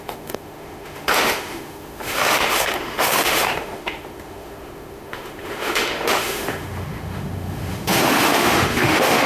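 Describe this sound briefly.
Plastic sheeting rustling and crinkling, with crunching steps on a gritty floor, in irregular bursts and a few sharp single clicks.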